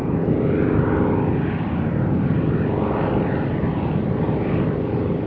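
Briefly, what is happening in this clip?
A Curtiss P-40's V12 piston engine running as the fighter passes.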